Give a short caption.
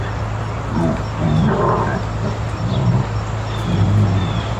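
Young wolf dogs play-fighting, growling low and rumbling.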